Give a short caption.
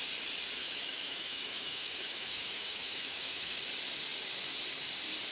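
Steady high hiss with a faint low hum from an auto nylon zipper slider mounting machine standing powered up, its compressed air supply on and its vibrating slider hopper running.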